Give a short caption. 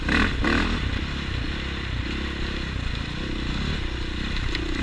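Dirt bike engine revving up and down over and over as the bike rides a rocky, rooty trail, with clattering and scraping from the bike over rough ground and a few sharp knocks.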